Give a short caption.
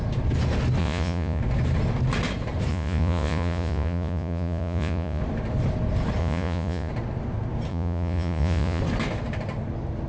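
Inside a Scania CN230UB single-deck bus under way: the diesel engine running with road noise, and frequent rattles and knocks from the body and fittings. A faint whine rises and falls in pitch now and then.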